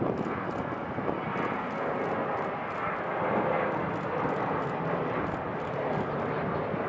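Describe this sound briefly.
Boeing 737-900 jet airliner taking off and climbing out, its twin CFM56 turbofan engines at takeoff power giving a loud, steady roar.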